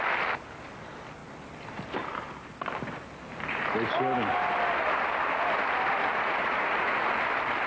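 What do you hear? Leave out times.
Tennis crowd applauding in two long stretches.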